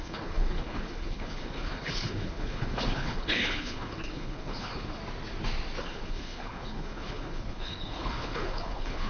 amsterdam, paradiso, stairway
inside the concert club paradiso, walking up the wooden stairs to an upper floor performance at the performance night I like to watch too Julidans 2010
international city scapes - social ambiences and topographic field recordings